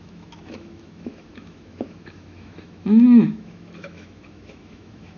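A person eating rice and fried chicken by hand: quiet chewing with small scattered clicks and smacks, and a short hummed "mmm" about two and a half seconds in that rises and falls in pitch.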